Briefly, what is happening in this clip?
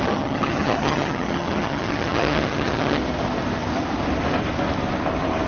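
Wind buffeting the microphone over a steady distant engine drone from racing powerboats and a helicopter.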